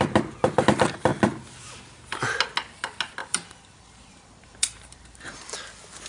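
Wooden drumsticks knocking and clattering as they are handled: a quick run of sharp clicks at the start, a looser handful a couple of seconds later, and one more click about four and a half seconds in.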